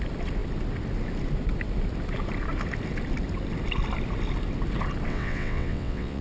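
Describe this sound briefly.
Kayak paddle strokes splashing and dripping in shallow creek water, coming in several separate bursts.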